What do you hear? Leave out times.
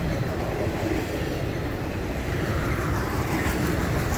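Double-stack intermodal well cars of a freight train rolling past close by: a steady low rumble of steel wheels on rail, with sharp clicks as the wheels cross the rail joints.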